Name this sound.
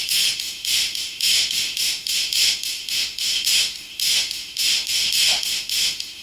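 jump rope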